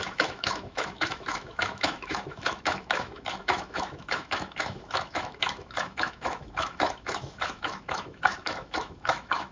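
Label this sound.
dog lapping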